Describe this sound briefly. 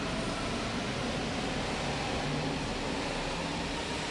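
S-Bahn electric multiple unit pulling out of an underground station: a steady, loud rumble of wheels on rail, with a faint motor whine rising as it gathers speed.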